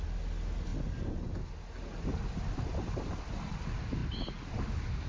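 A P-51 Mustang's piston engine running at low idle as it taxis, a steady low rumble, with wind buffeting the microphone.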